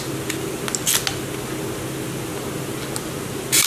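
Minox B sub-miniature camera's shutter giving a little soft click as it is fired by its cable release, once right at the start and again near the end, with a few fainter ticks from the camera and release between.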